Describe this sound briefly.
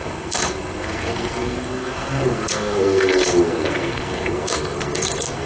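Wooden coloured pencils clicking against each other as they are taken from and put back into a basket of pencils.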